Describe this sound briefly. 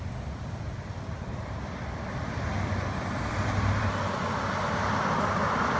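A Ford E-Series (Econoline) passenger van driving up the street toward the listener.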